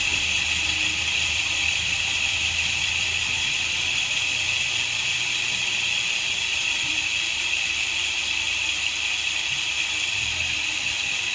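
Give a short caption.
Weapon Animal Pro ratchet rear hub freewheeling on a spinning mountain-bike rear wheel: a continuous high, rapid clicking buzz that fades slowly as the wheel loses speed. The hub has gone a year of use without maintenance.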